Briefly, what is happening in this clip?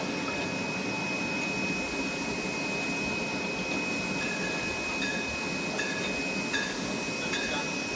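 Wine bottle rinsing, filling and capping monoblock machine running: a steady mechanical whir with a constant high whine, and scattered clicks and clinks as the glass bottles pass through the star wheels.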